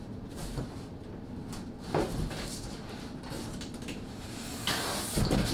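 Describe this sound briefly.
Tape being peeled off the seams of a cardboard mock-up, with the cardboard panels rustling and scraping as they are pulled apart.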